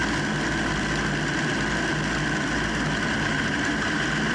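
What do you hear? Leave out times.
Open-cockpit biplane's piston engine and propeller running steadily in flight, with a constant rush of air over the airframe, as the plane descends on its landing approach down to the runway.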